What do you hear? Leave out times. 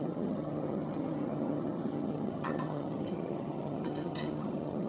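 Hand hammer striking a red-hot piece of heavy-wall steel tubing on a swage block.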